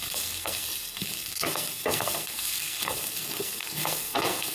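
Chips and chopped vegetables sizzling in a frying pan over high heat as they are stirred, with scattered clicks and scrapes of a spatula against the pan.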